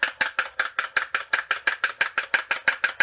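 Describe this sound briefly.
Rolls Razor blade being stropped in its case: the handle is worked back and forth, and the blade clicks sharply at each stroke.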